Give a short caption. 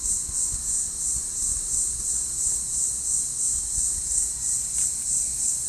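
Crickets trilling steadily in a high, finely pulsing chorus, with a few short low thumps and a click along the way.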